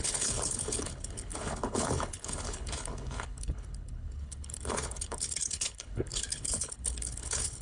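Costume jewellery clinking and jangling: metal and glass pieces knocking together as they are picked through by hand and dropped into a pile, in irregular clusters with a lull in the middle.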